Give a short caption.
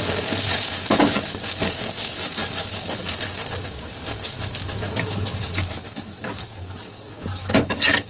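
Egg frying on a paratha on a hot flat iron griddle.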